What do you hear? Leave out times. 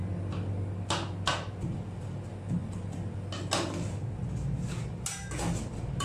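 Metal spatula blades chopping and scraping on a metal cold plate as kiwi slices are chopped into the ice-cream base.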